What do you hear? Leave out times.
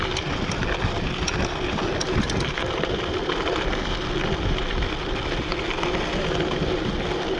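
Mountain bike rolling along a dirt and gravel trail: steady tyre noise on loose dirt with a low steady hum and many small clicks and rattles.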